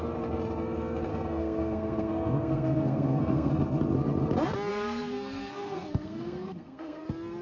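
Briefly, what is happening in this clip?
Drag-racing motorcycle engine held at high revs on the starting line.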